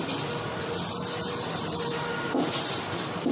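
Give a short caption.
Marker pen writing on a whiteboard, faint: a series of short strokes and taps of the tip against the board.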